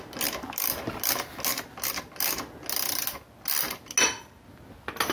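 Ratchet wrench being worked back and forth, about two clicking strokes a second, backing out the 8 mm lower brake-hose support bolt on a motorcycle's front fork. It stops after about four seconds, followed by a sharp ringing metallic clink and a smaller one a second later.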